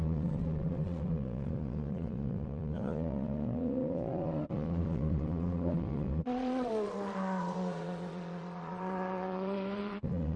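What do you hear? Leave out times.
A racing car engine accelerating hard through the gears, its pitch climbing and dropping back at each shift.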